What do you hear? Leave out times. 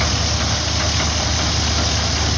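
Vintage Allis-Chalmers tractor's engine running steadily as it tows and drives an old pull-type header harvesting grain, getting gradually louder as it approaches.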